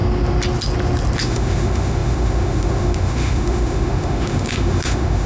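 Scattered faint clicks and taps from handling a circuit board and its components, with the sharpest click near the end, over a faint steady hum.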